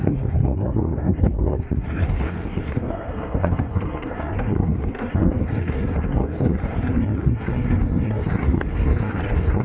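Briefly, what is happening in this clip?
Wind buffeting the microphone of a camera on a moving mountain bike, over the irregular rumble and rattle of knobby tyres rolling on a gravel dirt track.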